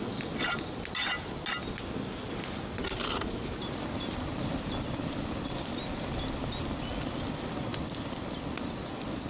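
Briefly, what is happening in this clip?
A few sharp axe strikes splitting firewood on a chopping block, with birds calling.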